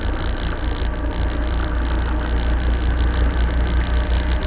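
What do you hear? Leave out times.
Motorcycle engine running under way at low speed, heard through a camera strapped to the bike, with wind noise and a steady low rumble.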